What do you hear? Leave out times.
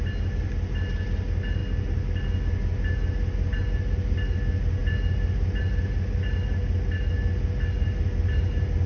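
EMD GP38 diesel locomotive's 16-cylinder two-stroke engine running at low power as it creeps closer, its rumble growing louder, while a bell rings steadily.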